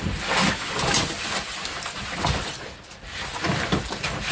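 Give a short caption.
Irregular scraping and rustling of clothing, shoes and a wooden pole against rock as a person climbs through a narrow rock crevice.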